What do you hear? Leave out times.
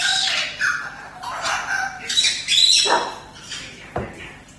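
Parrot squawking repeatedly.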